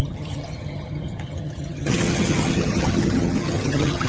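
Boat motor running with a steady low hum under wind and water noise, which jumps louder about two seconds in.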